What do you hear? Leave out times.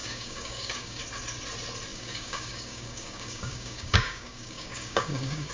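Dumplings sizzling steadily as they pan-fry. Over it, a knife taps on a wooden cutting board as garlic cloves are trimmed.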